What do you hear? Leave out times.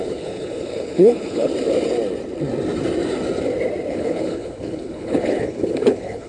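Small electric motor and gears of a radio-controlled scale crawler truck whining, the pitch rising and falling with the throttle as it creeps up a near-vertical dirt bank.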